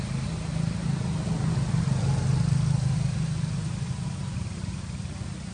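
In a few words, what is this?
vehicle engine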